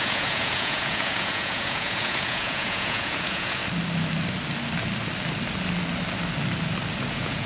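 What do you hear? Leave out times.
Canned whole tomatoes tipped into a hot frying pan of sautéed diced vegetables.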